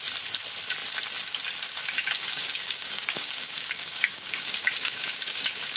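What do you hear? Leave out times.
Marinated chicken drumstick deep-frying in hot oil.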